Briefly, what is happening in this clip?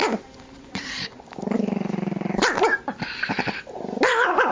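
A dog growling and barking in about five separate bouts, with low, drawn-out growls between sharper barks.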